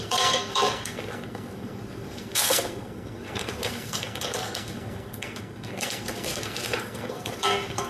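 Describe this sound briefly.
Kitchen clatter: stainless steel mixing bowls and dishes knocking and clinking, with plastic packaging crinkling, as raw fish pieces are unwrapped and handled. A dozen or so short, sharp knocks come at irregular intervals, a few ringing briefly.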